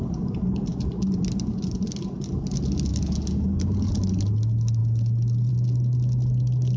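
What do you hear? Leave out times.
Cabin noise of a Nissan Y50 Fuga 350GT driving on a wet road.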